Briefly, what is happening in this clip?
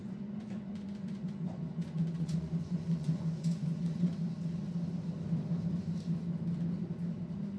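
Inside a Stadler Regio-Shuttle diesel railcar under way: the steady drone of its underfloor diesel engines mixed with wheel and rail noise.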